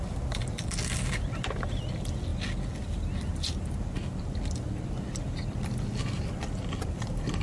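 A person biting into and chewing a chili hot dog, with scattered small clicks, the sharpest about a second in, over a steady low hum inside a car.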